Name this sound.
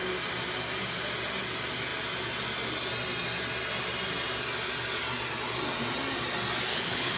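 torch flame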